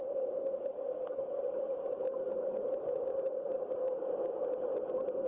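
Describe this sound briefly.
Steady, muffled underwater rushing picked up by a submerged camera.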